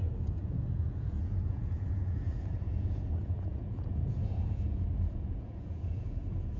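Road noise inside a moving car's cabin: a steady low rumble of tyres and engine at road speed.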